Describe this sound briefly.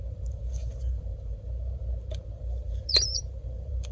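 Small screwdriver and gloved hands working screws and parts inside an open laptop: scattered faint clicks and a few short high squeaks, over a steady low hum.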